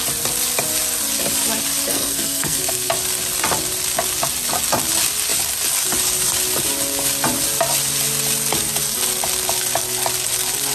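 Day-old cooked rice and frozen corn sizzling in melted butter in a pan over medium-high heat as they are stirred together. The stirring utensil clicks and scrapes against the pan at irregular intervals.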